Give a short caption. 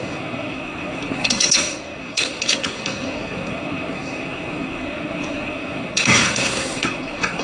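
Scattered metallic clinks and clanks of tools and motorcycle parts being handled.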